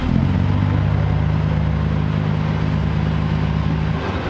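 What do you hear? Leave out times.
Isuzu Deca six-wheel dump truck's diesel engine running under load as the raised tipper bed dumps soil, its pitch shifting in steps.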